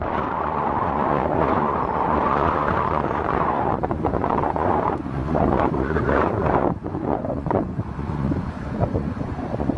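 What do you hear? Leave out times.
A car driving, heard from inside.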